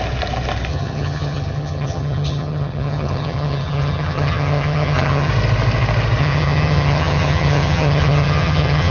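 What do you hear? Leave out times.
1995 Scania R143HL 6x4 tipper truck's 14-litre V8 diesel running as the truck drives up, passes close by and pulls away.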